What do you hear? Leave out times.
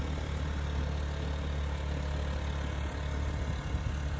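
Motorbike engine running steadily on the move, with wind noise over the microphone.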